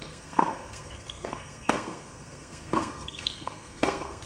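Tennis ball being struck back and forth with rackets in a doubles rally on a hard court: about four sharp pops, roughly a second apart.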